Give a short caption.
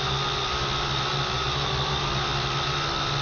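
Quadcopter drone's electric motors and propellers whirring steadily in a hover.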